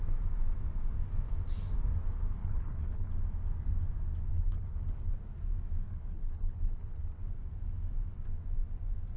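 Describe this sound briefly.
Car driving over the ferry's steel linkspan ramp and onto the road: a steady low rumble of engine and tyres.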